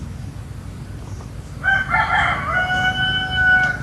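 A rooster crowing once, starting about two seconds in: a few rough, broken notes, then one long held note that stops just before the end.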